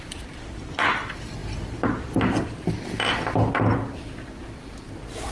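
Small restored clamp-on bench vise handled and set down on a worktable: a string of sharp metal knocks and clinks from its clamp screw, handle and body, bunched between about a half and three and a half seconds in.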